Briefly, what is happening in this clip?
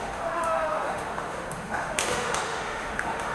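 Table tennis ball clicking off bats and table now and then, over a steady babble of many voices echoing in a large sports hall.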